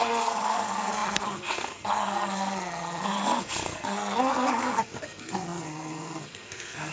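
Dachshund growling while tugging on a stuffed toy in a game of tug-of-war, a string of long growls with short breaks between them.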